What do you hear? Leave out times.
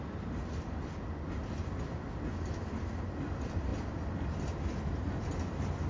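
Freight train of boxcars rolling past, the wheels clicking over the rail joints.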